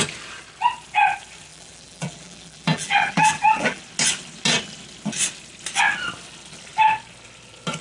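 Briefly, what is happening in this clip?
A spatula scraping and knocking in a cast-iron skillet as ground beef, onions and bell peppers are stirred, while a dog outside barks several times.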